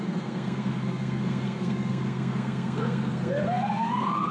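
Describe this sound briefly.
Fire truck engine running steadily while driving, heard from inside the cab, with a few sharp clicks.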